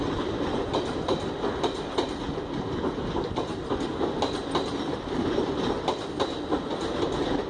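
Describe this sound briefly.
Passenger coaches rolling past, their wheels clattering over rail joints and points in a continuous run of clacks and knocks over a steady rumble.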